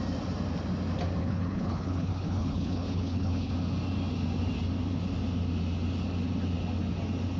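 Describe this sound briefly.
Hyundai 220 crawler excavator's diesel engine running steadily under load as it works.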